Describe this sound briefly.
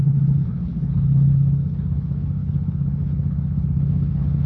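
Class 156 Sprinter diesel multiple unit heard from inside the passenger saloon: a steady, loud low drone from its underfloor Cummins diesel engine and running gear as the train moves.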